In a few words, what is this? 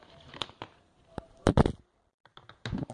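disc case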